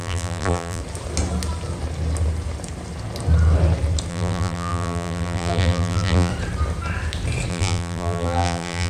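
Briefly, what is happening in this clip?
Poa pitha batter cake sizzling as it fries in hot oil in a blackened iron karahi, with occasional sharp clicks and taps as a perforated metal slotted spoon works the cake in the pan.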